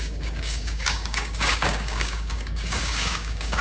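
Pages of a picture book being turned and handled: a series of short, irregular paper rustles.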